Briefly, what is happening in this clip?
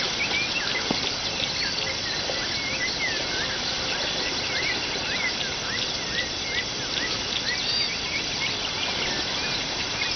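Outdoor ambience of many small birds chirping and calling, overlapping, over a steady high insect drone.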